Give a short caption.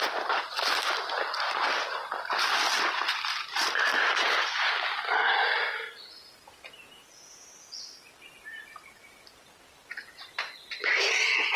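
Footsteps crunching through dry leaf litter on the forest floor.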